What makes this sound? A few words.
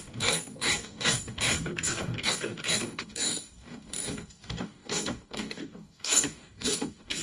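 ratchet wrench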